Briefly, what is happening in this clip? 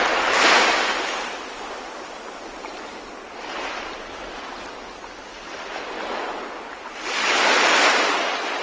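Atlantic surf breaking and washing over a shallow sandy beach.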